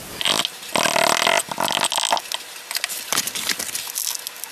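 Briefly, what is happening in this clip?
Loose casting sand being scooped and packed by hand into a wooden mold box around a foam pattern.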